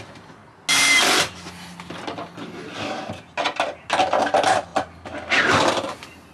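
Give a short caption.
Cordless impact driver driving screws through a plastic flange into a plywood wall in short bursts.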